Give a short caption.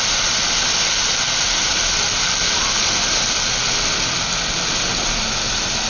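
Sliced onions and mushrooms sizzling steadily in butter and oil in a skillet over a charcoal grill, left to caramelize.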